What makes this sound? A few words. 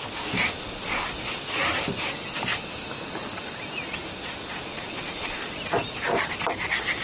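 wood rubbing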